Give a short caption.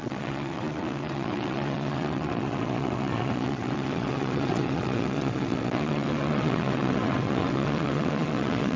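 Motorcycle engine running while riding.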